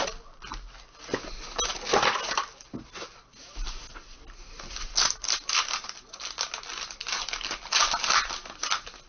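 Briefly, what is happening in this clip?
2019 Panini Prizm Basketball retail card packs being torn open one after another.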